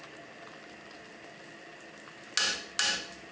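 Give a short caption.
Silicone spatula stirring chicken and broccoli in cream sauce in a frying pan.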